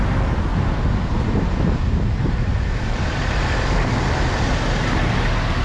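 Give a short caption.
Road traffic heard while cycling.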